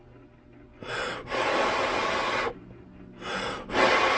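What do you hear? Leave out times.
A person blowing three long breaths of air, with a quick breath in before each of the last two, to dry freshly applied blue layout fluid.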